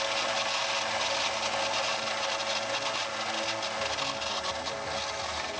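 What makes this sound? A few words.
band saw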